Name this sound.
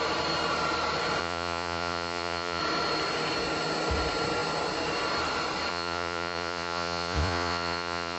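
vacuum cleaner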